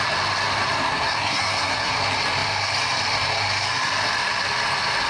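Countertop blender's motor running steadily at speed, grinding roasted chillies, shallots, garlic, ginger and lemongrass with water into a wet sauce paste.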